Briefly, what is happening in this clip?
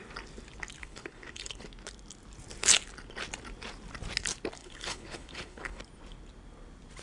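Close-miked biting and chewing of crisp, fresh salad greens and raw vegetables: irregular wet crunches and crackles from the mouth.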